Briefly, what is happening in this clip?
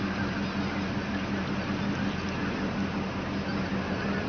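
A huge flock of geese calling all at once in a dense, continuous din, over a steady low hum.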